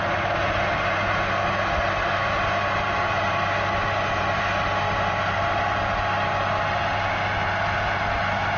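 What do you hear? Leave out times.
Farm tractor pulling a row crop sprayer, its engine and the sprayer running steadily with a constant hum under a dense rushing hiss while it sprays.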